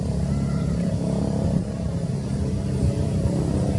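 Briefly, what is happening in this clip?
A riverboat's diesel engine running with a steady low drone, mixed with wind on the microphone.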